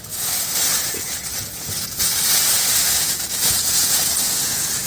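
Thin clear plastic bag crinkling and rustling as it is handled.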